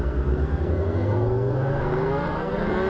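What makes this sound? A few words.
motorcycle engine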